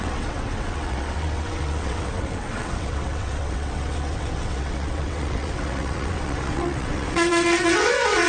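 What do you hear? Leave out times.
Tata 3118 truck's diesel engine running under way, heard from inside the cab as a steady low drone.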